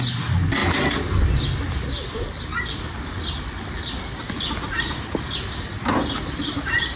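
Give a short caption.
Small birds chirping again and again and a hen clucking, with a few sharp clanks of metal cookware on the grill.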